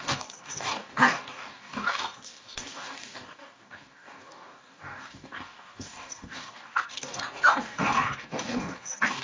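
Two dogs, a beagle mix and a pit bull, play-wrestling and mouthing each other's faces: irregular bursts of play growls and mouth noises, loudest about a second in and again about seven and a half seconds in.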